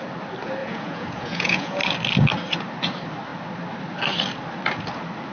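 Paper being handled: short, scattered rustles and crinkles from folded paper sheets and a paper package, the loudest cluster about two seconds in.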